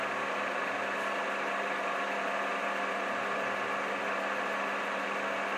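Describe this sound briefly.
Vertical milling machine running steadily as its face cutter takes a light finishing pass across an aluminium diesel cylinder head, with the spindle at 350 rpm.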